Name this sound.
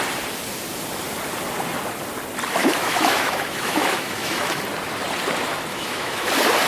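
ocean waves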